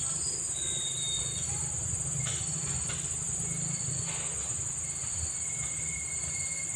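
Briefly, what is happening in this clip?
Steady high-pitched chorus of insects, with a faint low rumble beneath and a few short, faint whistles.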